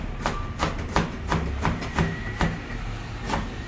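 Chef's knife chopping leafy greens on a plastic cutting board: sharp, even knocks of the blade on the board, about three a second, with a brief pause near the end before the chopping resumes.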